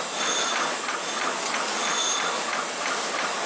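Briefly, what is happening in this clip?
PSL2080 ultrasonic label cutting machine running, cutting and folding label tape with a steady, fast, even clicking. Short high-pitched tones come in now and then over the clicking.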